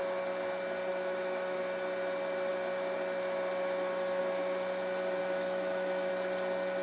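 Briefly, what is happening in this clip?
FLUX F457 universal electric motor driving an F427 sanitary drum pump.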